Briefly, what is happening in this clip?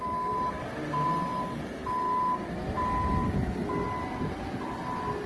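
Cat 926M wheel loader's Cat diesel engine running as the machine drives.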